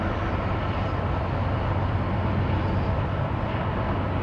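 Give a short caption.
Diesel freight trains passing.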